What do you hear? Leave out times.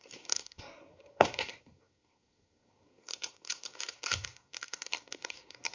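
Pokémon Lost Origin booster pack packaging being torn and crinkled open by hand: a few short bursts of tearing.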